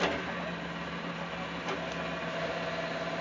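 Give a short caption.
An engine idling steadily, with a few light clicks and knocks over it.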